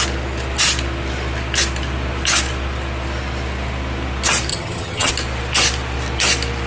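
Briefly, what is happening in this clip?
Aerosol spray-paint can giving about nine quick spritzes, short hisses at uneven intervals, over a steady low hum.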